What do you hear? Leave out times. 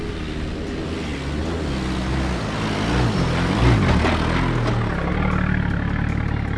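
Four-wheel-drive engines revving as they pull through soft sand.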